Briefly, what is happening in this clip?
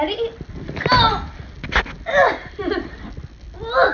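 Short bursts of voices.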